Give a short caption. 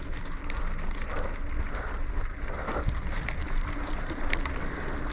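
Mountain bike (Trek Marlin 6) rolling along a dirt trail: the tyres crackle over grit and small stones, with scattered clicks and rattles from the bike, over a low wind rumble on the helmet-camera microphone.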